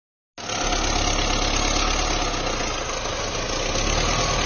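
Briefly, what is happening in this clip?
MTZ (Belarus) tractor's diesel engine running steadily while it pulls a harrow across the field.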